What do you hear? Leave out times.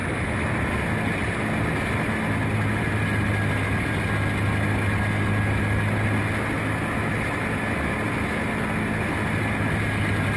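Quarter midget race car's flathead engine running at racing speed, heard onboard with wind rush. The drone is steady, and its pitch rises and falls slightly through the laps.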